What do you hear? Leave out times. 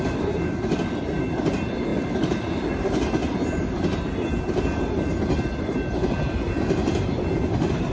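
BNSF intermodal freight train rolling steadily past a grade crossing: a continuous rumble of steel wheels on rail, with the clickety-clack of the wheels over the rail joints.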